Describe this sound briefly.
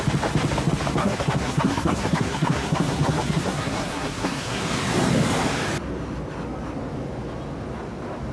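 Pressure-washer jet spraying the steel rear panel and mud flap of a cargo truck, a loud rushing spray with rapid pulsing.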